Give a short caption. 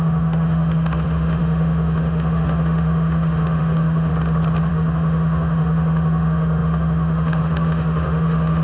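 Engine and pusher propeller of a weight-shift microlight trike in flight, a loud, steady drone.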